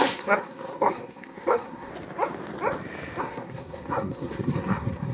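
A dog barking repeatedly in short, high yaps, each falling in pitch, about one or two a second, with steps shuffling in snow about four seconds in.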